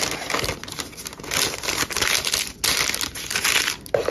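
Packaging crinkling and rustling in irregular bursts as it is handled.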